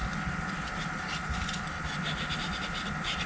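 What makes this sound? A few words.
carburetor parts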